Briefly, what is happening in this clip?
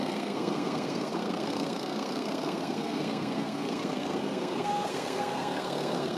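The small engines of a string of dernies, motorised pacing bikes, running steadily as they lead racing cyclists past one after another.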